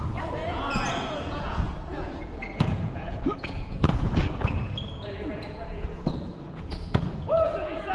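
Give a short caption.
Volleyball rally in a gym.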